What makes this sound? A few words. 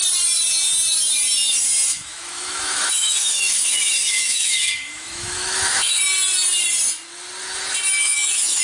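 angle grinder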